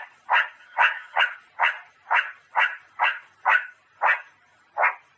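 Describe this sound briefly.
Meerkat calling.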